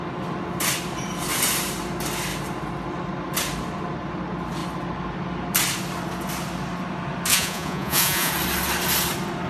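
CNC plasma cutting machine humming steadily, with repeated short bursts of hissing and a longer hiss near the end.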